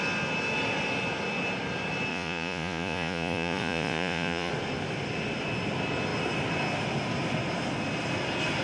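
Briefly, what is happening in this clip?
Airbus A320 airliner's jet engines at takeoff thrust: a loud, steady jet noise with a high whine held steady, having just risen in pitch as the engines spooled up.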